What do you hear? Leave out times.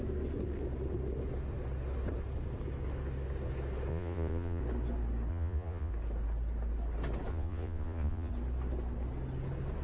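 Four-wheel-drive vehicle's engine running at low speed while it crawls over a rocky trail, with tyres crunching on loose rock.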